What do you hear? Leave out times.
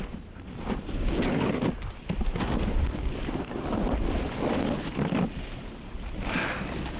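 Wind buffeting the camera's microphone in a low rumble, with repeated surges of ski edges scraping and hissing on snow.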